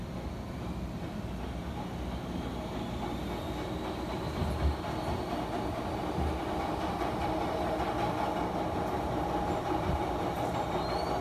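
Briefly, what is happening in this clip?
MTR M-Train electric multiple unit heard from inside the car, pulling away and gathering speed.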